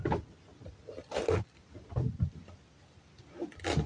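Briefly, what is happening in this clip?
Irregular handling noises: a run of knocks, scrapes and rustles as a plastic RC toy car is handled and a cardboard shipping box and its packaging are rummaged through.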